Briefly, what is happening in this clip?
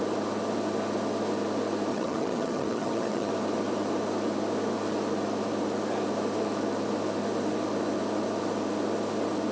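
Small tour plane's propeller engine droning steadily in cruise flight: a constant low hum over a rushing noise, unchanging throughout.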